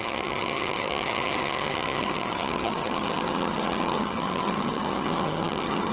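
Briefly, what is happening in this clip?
Countertop blender running steadily, liquidizing vegetable scraps, eggshells, water and cardboard into a thick slurry.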